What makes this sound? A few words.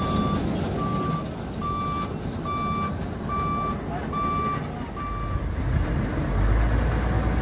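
reversing alarm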